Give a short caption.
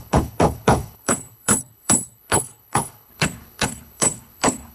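Fiskars claw hammer driving nails into the log roof.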